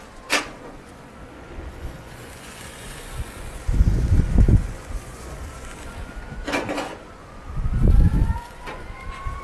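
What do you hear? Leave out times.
Several sirens wailing at once, their slow rising and falling tones overlapping throughout. A few gusts of wind rumble on the microphone, and a handful of sharp metal clanks come as pork chops are lifted off the smoker's grates.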